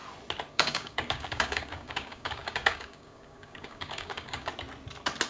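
Computer keyboard being typed on: an irregular run of key clicks as a short text prompt is typed, with two louder presses near the end.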